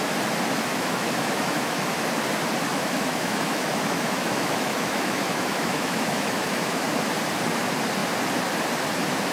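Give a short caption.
Mountain torrent rushing and splashing over boulders and rapids, a steady, unbroken water noise.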